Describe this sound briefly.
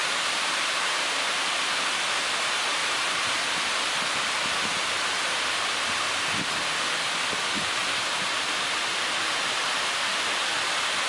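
Water falling in many thin streams down a concave fountain wall and splashing into the pool below: a steady, loud hiss of splashing water.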